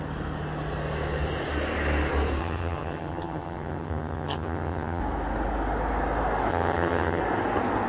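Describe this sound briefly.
City road traffic.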